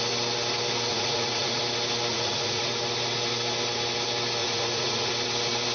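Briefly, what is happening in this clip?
Grizzly G0602 CNC lathe turning a titanium spacer at 1200 rpm with a carbide insert tool: a steady hum from the motor and spindle, with several even tones under a hiss of cutting, unbroken throughout.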